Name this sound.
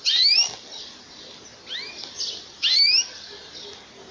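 canary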